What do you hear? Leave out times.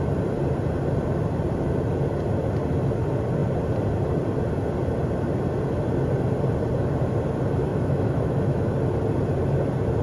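Steady in-flight cockpit noise of an Eclipse 500 twin-turbofan very light jet: a constant rush of airflow and engine hum that holds one level throughout.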